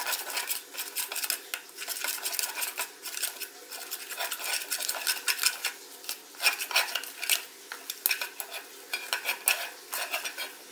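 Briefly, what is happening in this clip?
Plastic spatula stirring and scraping foamy slime around an enamel bowl: a dense, irregular run of short scrapes and clicks.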